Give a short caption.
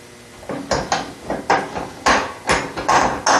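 Torque-converter clutch parts knocking and clinking by hand as they are fitted onto a small engine's shaft.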